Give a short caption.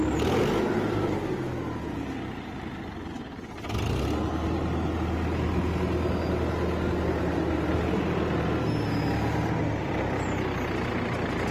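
Forklift engine running steadily.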